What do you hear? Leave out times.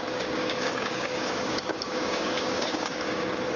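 Brother laser printer running.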